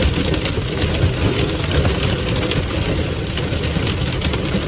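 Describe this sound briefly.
Heavy rain mixed with hail pelting a car's roof and windscreen, heard from inside the cabin as a dense, steady rattle of countless small impacts.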